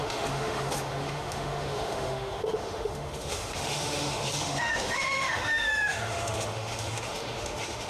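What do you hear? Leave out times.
Water pouring from a plastic watering can into a small pot sunk in the soil, a soft, steady trickle.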